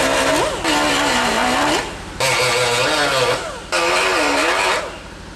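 Die grinder with a small abrasive disc grinding spot welds off a car's sheet-metal inner fender apron, in about four passes, its whine dipping and recovering in pitch as the disc bites into the metal.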